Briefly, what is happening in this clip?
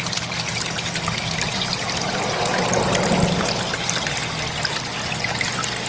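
Water from a DIY rock waterfall splashing and trickling steadily into a fish tank, with a low steady hum underneath.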